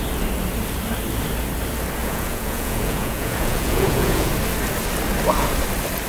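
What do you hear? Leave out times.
Strong, gusty wind from a thunderstorm's rear-flank downdraft, a loud steady rush of noise with a few sharp ticks mixed in.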